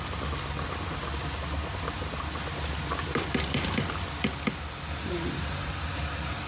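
Raw rice poured from a plastic container into a pot of broth, the grains pattering as they fall. About three seconds in comes a quick run of sharp taps, about six in a second and a half.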